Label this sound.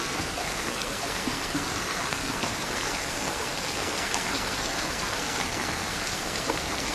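stream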